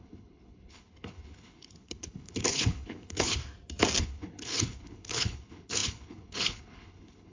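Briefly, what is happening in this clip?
Chef's knife chopping a bundle of celery stalks on a cutting board.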